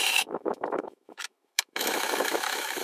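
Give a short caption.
Sandpaper rubbed by hand over a small cast aluminum part: rough scraping strokes, broken into short pieces by abrupt cuts to silence.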